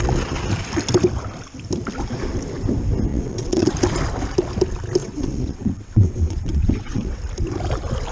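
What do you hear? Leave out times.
Kayak moving on a river: water sloshing and splashing against the hull in uneven swells, over a low rumble of wind on the microphone. A few sharp knocks on the boat.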